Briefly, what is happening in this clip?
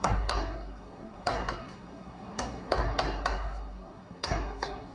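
Blacksmith's hand hammer striking hot steel on an anvil: sharp, ringing metal blows in irregular bursts.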